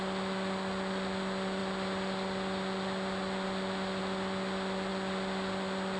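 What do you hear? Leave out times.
Electric motor and propeller of a Sweepwings Flinch FPV flying wing, heard from its onboard camera: a steady, even-pitched buzzing hum over rushing air hiss.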